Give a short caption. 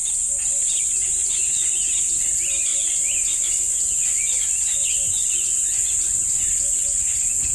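Loud chorus of crickets, a steady high-pitched shrill.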